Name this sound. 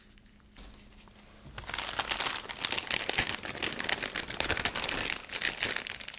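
plastic bag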